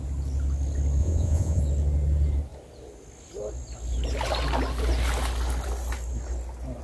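A low rumble that stops about two and a half seconds in, then a burst of water splashing around four seconds in as a hooked fish thrashes in the landing net at the water's edge.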